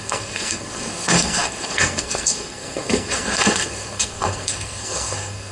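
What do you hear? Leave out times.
Footsteps scuffing over a gritty stone floor, with scattered irregular clicks and knocks.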